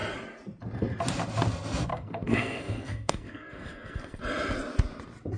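A PC tower case being turned around on a desk: irregular rubbing and scraping, with a sharp knock a little over three seconds in.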